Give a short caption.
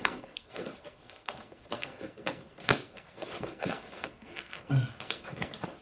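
A hoistway key scraping and picking at the packing tape on a cardboard shipping box: irregular crinkling, scratching and tapping of tape and cardboard.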